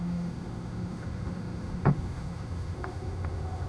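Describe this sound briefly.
Brush-painting a wooden door frame: a few short light taps and knocks.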